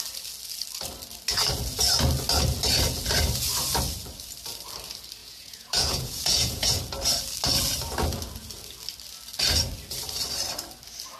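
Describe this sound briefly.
A metal spoon scraping and clinking against a metal wok as cooked rice is stirred and scooped out, over a steady sizzle from the hot pan.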